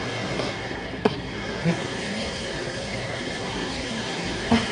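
Steady hiss of room noise with a few light knocks and clicks, one about a second in and one near the end.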